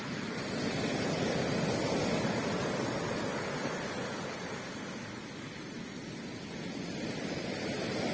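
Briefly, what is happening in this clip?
Sea surf.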